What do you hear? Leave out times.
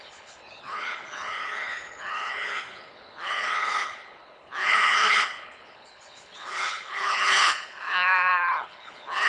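Forest raven (Corvus tasmanicus) calling.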